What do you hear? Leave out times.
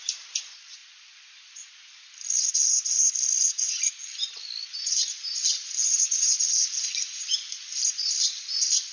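Hummingbird calling.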